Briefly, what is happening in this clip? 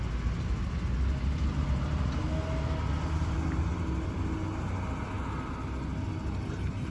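Diesel tipper truck engines running with a steady low rumble as a loaded tipper drives past close by.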